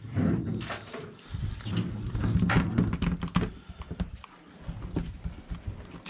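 A small bonito is handled on a plastic bait board and deck: scattered knocks, with bursts of rapid tapping from its tail beating against the board, over a low steady hum.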